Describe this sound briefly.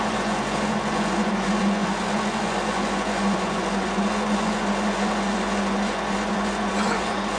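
Volvo 142S rally car's engine idling steadily, heard inside the cabin.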